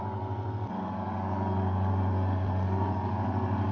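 Portable motorized disinfectant fogger running steadily: a fast, even engine drone that grows louder about a second in.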